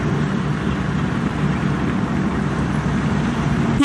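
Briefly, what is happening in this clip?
Diesel multiple unit engine idling steadily at the platform.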